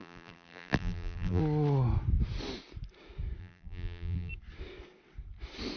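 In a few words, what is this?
footsteps in snow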